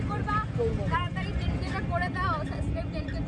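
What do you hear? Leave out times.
Voices talking over the steady rumble of a moving open-sided rickshaw, heard from the passenger seat, with a faint steady hum underneath.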